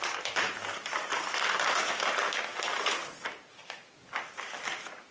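Clear plastic packaging bag crinkling and crackling as it is pulled open and a plastic paddle holster is slid out. Near the end there are a few separate light clicks and taps as the holster is handled.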